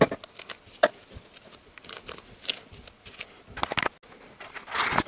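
Plastic packet crinkling and tearing as a new camshaft oil seal is unwrapped by hand, in short scattered rustles with a few clicks, the biggest rustle near the end.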